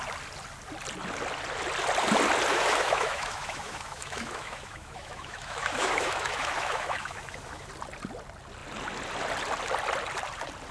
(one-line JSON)
{"title": "Degerhamnsvägen, Degerhamn, Sverige - Small waves stoney beach", "date": "2020-09-10 14:18:00", "description": "Small waves stoney beach. Recorded with zoom H6 and Rode ntg 3. Øivind Weingaarde.", "latitude": "56.36", "longitude": "16.41", "timezone": "Europe/Stockholm"}